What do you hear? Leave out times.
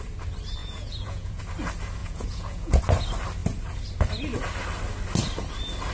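A football being kicked and struck during a kickabout on a dirt pitch: a few sharp thuds.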